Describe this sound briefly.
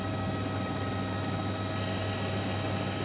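A steady low hum with an even hiss and a few faint, constant whining tones above it, unchanging throughout.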